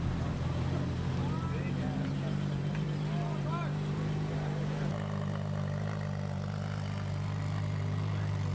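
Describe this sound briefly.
Ferrari LaFerrari's V12 running at a steady idle.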